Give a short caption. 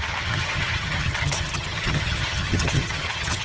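Wind buffeting the microphone over the hiss and crunch of bicycle tyres rolling fast on a loose sandy dirt track, with a few sharp clicks and rattles from the bike.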